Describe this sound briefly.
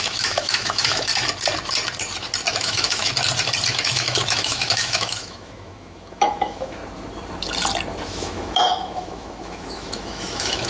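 Wire whisk beating a thin flour-and-water batter in a stainless steel bowl, rapid steady strokes with the wires rattling against the bowl.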